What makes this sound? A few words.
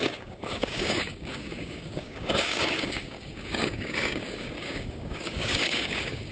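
snowboard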